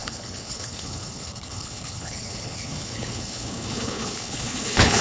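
Steady high-pitched drone of insects in tropical forest. About four and a half seconds in, a louder rushing noise sets in suddenly as a mountain bike comes down the dirt trail.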